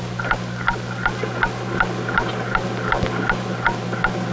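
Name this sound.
ticking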